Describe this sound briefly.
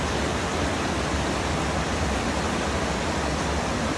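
Small woodland stream running over rocks: a steady, even wash of flowing water.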